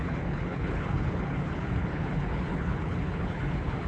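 Steady low mechanical rumble with a broad hiss from dockside machinery, running without change.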